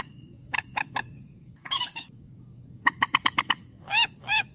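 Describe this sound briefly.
Common moorhen calling: loud, harsh call notes in quick runs of several, repeated again and again with short gaps. A faint low hum runs underneath.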